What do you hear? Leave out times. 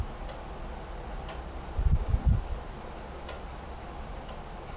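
Crickets trilling steadily, a continuous high-pitched shrill.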